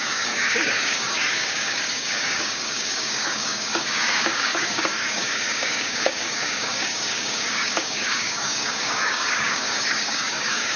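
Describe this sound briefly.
A vacuum cleaner running steadily, sucking up dirt and cobwebs, with scattered small clicks.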